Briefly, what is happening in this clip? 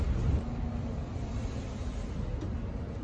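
Mercedes-Benz O500RS 1836 sleeper bus driving on the road: a steady low rumble of engine and tyres.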